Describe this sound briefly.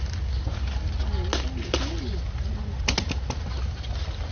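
Bell pepper plants handled by hand: a few sharp snaps and clicks as peppers are grasped and picked from their stems, over a steady low hum.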